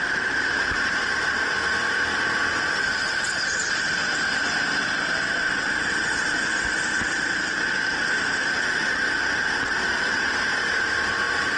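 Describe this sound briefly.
Indoor racing go-kart running at race pace, with a loud, steady high-pitched whine and a fainter motor note that rises and falls.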